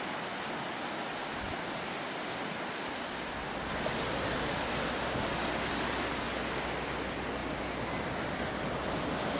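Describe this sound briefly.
Ocean surf breaking and rushing through shallow water.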